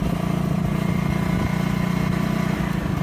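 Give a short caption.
Motorcycle engine running steadily while the bike is ridden, a low, even drone.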